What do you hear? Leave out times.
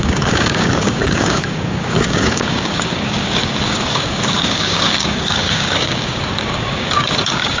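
Irregular rustling, crinkling and light clicks from a plastic-mesh bird trap and the small birds in it being handled.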